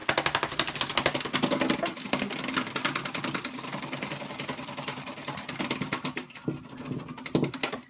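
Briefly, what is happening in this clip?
Black-capped lory bathing in a plastic water dish.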